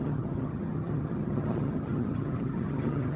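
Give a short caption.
Car engine and road noise heard from inside the cabin while driving at speed, steady throughout.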